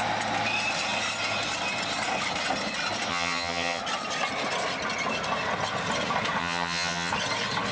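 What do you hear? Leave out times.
Caterpillar D10 crawler bulldozer's diesel engine running steadily as the machine moves, with the clanking of its steel tracks.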